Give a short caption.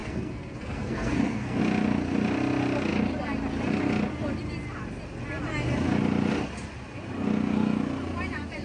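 Long-tail boat's engine running steadily under people talking close by.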